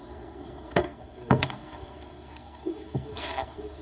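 Handling of earbud packaging and a round zippered carrying case: a sharp tap about a second in, two more taps close together half a second later, and softer rustling near the end.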